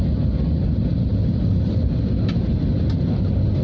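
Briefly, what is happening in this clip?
Steady low roar inside a jet airliner's passenger cabin on descent: engine and airflow noise, even throughout, with a faint steady hum.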